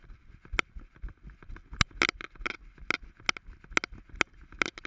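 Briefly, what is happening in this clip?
Rapid, irregular clicking and jangling from an Alaskan Malamute's harness and the action camera mounted on it, jolted with each stride as the dog walks.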